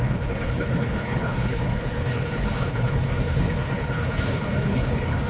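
Steady low mechanical rumble with a few faint constant tones above it, unchanging throughout.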